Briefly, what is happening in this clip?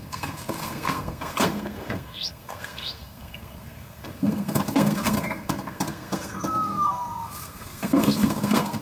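Irregular knocks, clicks and rustling of camp gear being handled, with a few short bird chirps.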